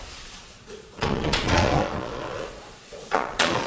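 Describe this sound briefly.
Bifold closet doors being folded open by hand: two loud movements of the doors.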